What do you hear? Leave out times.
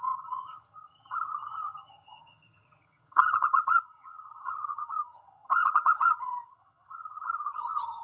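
Zebra doves (perkutut) cooing.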